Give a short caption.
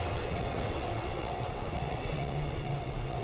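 Empty KoKi 50000 container flat wagons rumbling and clattering past over the rail joints of a level crossing. Through it the Japanese level-crossing alarm keeps ringing in a steady repeating tone.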